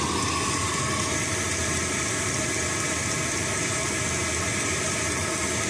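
Chinese diesel air heater running steadily with its burner lit: an even, unbroken drone from the combustion fan and burner.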